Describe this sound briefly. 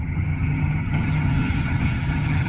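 Two GE C44EMi diesel-electric locomotives, each with a 16-cylinder GE 7FDL diesel, running as they approach hauling tank cars and coil-loaded flatcars.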